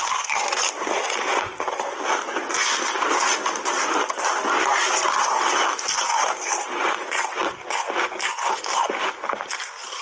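Hard ice cake being crunched and chewed in big bites: a dense, continuous run of crackling, snapping crunches.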